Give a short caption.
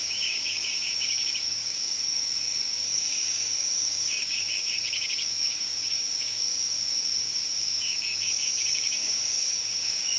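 Steady, high-pitched insect drone.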